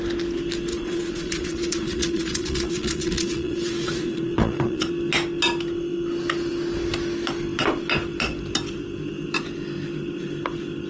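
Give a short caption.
Kitchen utensil clinking and scraping against a glass mixing bowl as a potato mixture is stirred.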